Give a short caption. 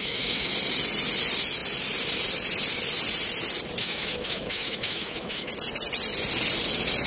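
Compressed-air paint spray gun hissing steadily as it sprays paint.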